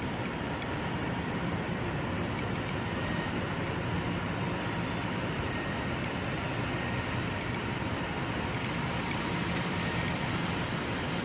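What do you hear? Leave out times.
Steady, loud rumble of a large motor vehicle's engine running close by.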